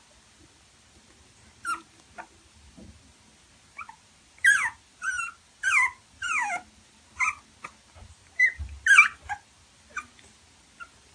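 Chiweenie puppies whimpering: a run of about ten short, high cries, each sliding down in pitch, bunched in the middle of the stretch.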